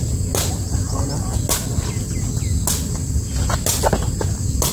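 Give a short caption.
Sepak takraw ball being kicked back and forth.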